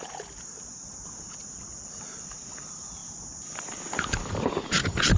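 Insects droning steadily at a high pitch. In the last two seconds, a cluster of loud knocks and splashes as a small catfish is pulled out of the water and handled on wooden dock boards.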